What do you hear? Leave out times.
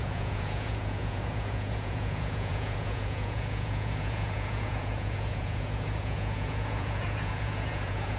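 Steady low drone of the engine driving the sand-unloading pump, running without change, with water hissing and splashing from hoses as sand is washed into slurry.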